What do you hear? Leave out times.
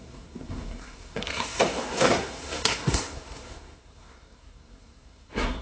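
A door being moved, with rattling and knocking in two bursts.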